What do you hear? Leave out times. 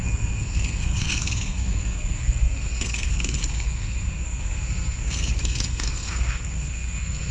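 Night insects such as crickets trilling steadily in two high tones.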